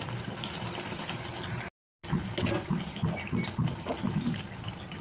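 Dim pitha (egg-batter fritters) deep-frying in hot oil: a steady sizzle with scattered crackles and pops. The sound cuts out briefly about two seconds in, and the crackling is busier after that.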